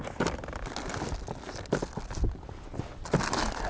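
Handling noise on an inflatable PVC boat: rustling of clothing and gear with scattered light knocks, as a tool is dug out to free a deeply swallowed hook. The rustling gets denser near the end.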